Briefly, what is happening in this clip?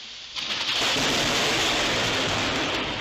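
Steady rain.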